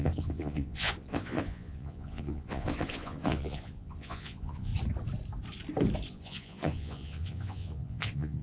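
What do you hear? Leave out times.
Small boat afloat, with a low, swelling wash of water against the hull and many sharp knocks and clicks from gear and fittings.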